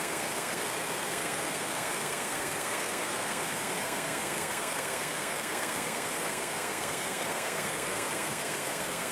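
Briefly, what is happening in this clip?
The Burnt River running high and fast in spring flow: a steady rush of whitewater over rocks.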